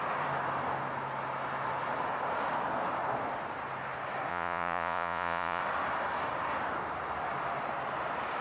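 Road traffic: a steady rush of tyre and engine noise from a stream of cars driving past, with a low engine hum under it. It dips briefly about four seconds in, then swells again.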